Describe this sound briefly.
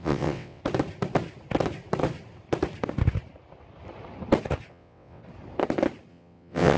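Daytime fireworks display: aerial shells bursting overhead in rapid runs of sharp bangs.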